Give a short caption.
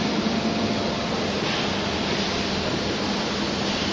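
Six-head extrusion blow molding machine running.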